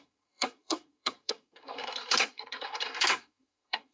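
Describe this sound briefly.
Small magnetic balls clicking as slabs of them are snapped onto a magnet-ball block.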